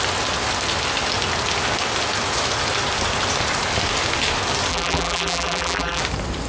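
Heavy rain falling, a steady hiss with scattered sharp drop splashes; about six seconds in it turns quieter and duller.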